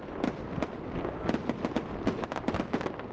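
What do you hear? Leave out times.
Fireworks display: a continuous rapid barrage of shell bursts and bangs.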